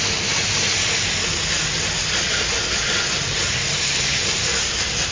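Steady hiss of water jetting from a garden hose with a thumb pressed over its end, the spray striking the fins of an air conditioner's outdoor condenser coil as it is rinsed clean.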